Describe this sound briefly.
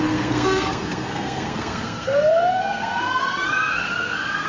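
Two fire engines turning out: a truck engine running and growing louder.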